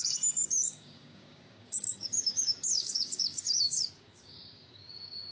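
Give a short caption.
Caged white-eye (pleci) singing in rapid-fire 'nembak' bursts of fast, high chattering notes.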